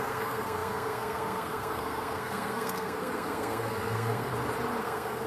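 City bus driving, heard from inside the cabin: a steady drone of engine and road noise with a constant buzzing hum.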